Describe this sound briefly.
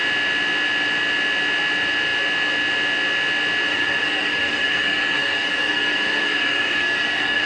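Steady, unchanging machinery hum with a high whine over it.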